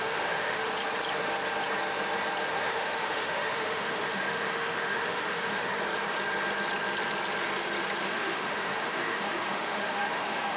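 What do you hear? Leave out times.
Kobashi Gaia tractor-mounted levee-coating machine running steadily, its rotor and drum churning and packing the soil of a rice-paddy levee, over the tractor's engine. A loud, unbroken mechanical clatter with a few steady whining tones.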